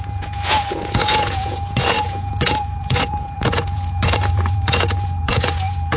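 Repeated strikes of a digging tool into the ground, about one every half second, over the steady, slightly wavering threshold tone of a Minelab GPX 6000 gold detector.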